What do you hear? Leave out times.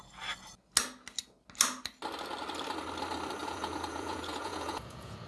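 Metalworking sounds in quick cuts: a few sharp clicks.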